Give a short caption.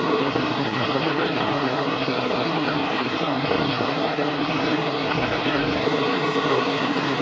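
CNC lathe running a turning cycle: the spindle spins a steel bar while a turret tool cuts it, giving a steady machine whine with several held tones.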